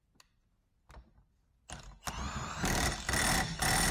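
Milwaukee M18 FUEL cordless impact wrench running the piston nut down onto a hydraulic cylinder rod. A few light clicks come first, then the motor spins up about two seconds in, and rapid loud hammering follows in two or three bursts as the nut tightens.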